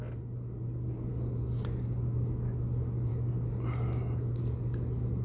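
A steady low hum over a low rumbling background noise, with a faint click about two seconds in.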